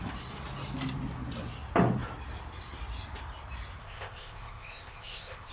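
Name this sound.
smoker lid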